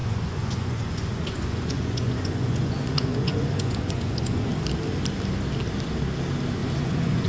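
Persian kittens eating wet cat food from plastic containers: many small, irregular wet clicks and smacks of chewing and lapping, over a steady low rumble.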